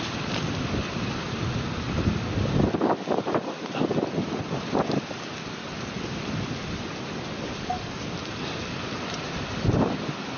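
Strong thunderstorm winds rushing and buffeting the microphone in uneven gusts, strongest from about two to five seconds in, with another sharp gust at the very end.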